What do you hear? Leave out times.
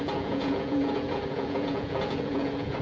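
A metal lathe running while turning a cast V-belt pulley: a steady mechanical din with a constant low drone and no pauses.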